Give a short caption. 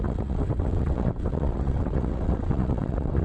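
Motorcycle engine running steadily while riding, with heavy wind buffeting the microphone.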